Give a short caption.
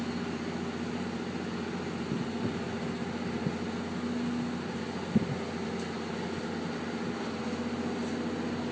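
Steady idling hum of a standing NJ Transit commuter train of Comet coaches powered by a GP40PH-2B diesel locomotive.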